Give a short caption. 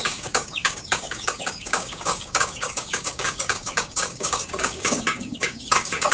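Chickens in a pen: dense, irregular ticking of a rooster's beak pecking feed from a shallow metal tray.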